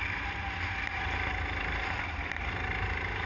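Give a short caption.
Go-kart engine heard from an onboard camera while racing, with wind rushing over the microphone.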